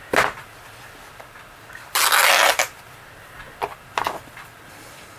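Cotton fabric torn by hand: one short, noisy rip about halfway through. A sharp click comes just before it, and a few light taps and rustles follow.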